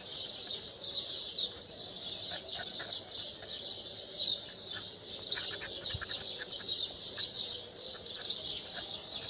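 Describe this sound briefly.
Dense chorus of many small birds chirping steadily throughout.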